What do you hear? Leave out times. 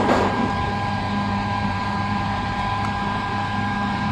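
Steady electrical hum with a few faint handling noises at a soldering bench.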